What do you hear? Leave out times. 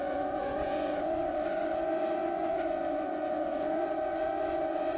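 Whine of a ZMR 150 mini racing quadcopter's DYS 1806 3100Kv brushless motors and propellers in flight, heard from a camera mounted on the frame.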